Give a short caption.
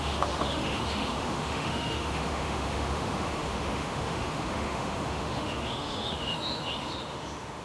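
Garden ambience.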